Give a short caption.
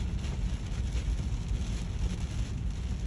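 Rain beating on a moving car's windows and body, heard from inside the cabin, over a steady low rumble of road and engine noise.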